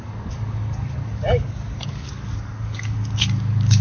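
Footsteps on a paved path, a few light scuffs, over a steady low hum that grows louder toward the end. A brief vocal sound about one and a half seconds in.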